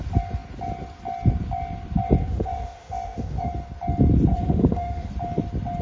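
Japanese level-crossing warning bell ringing, a steady repeated ding a little over twice a second, over a low, uneven rumble.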